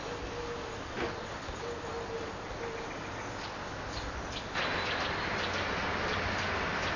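Birds call over a quiet background: a low hooting note in short broken stretches and a quick run of five high chirps about one and a half seconds in. About four and a half seconds in, a truck's engine and road noise come up and take over as the loudest sound.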